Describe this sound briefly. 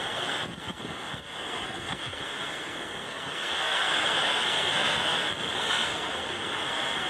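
Ocean surf washing against coastal rocks, with wind buffeting the microphone.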